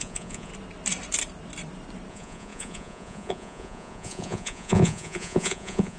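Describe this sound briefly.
Small metallic clicks, taps and rattles of a hex key and small screws being handled and driven into a 3D-printed plastic mount.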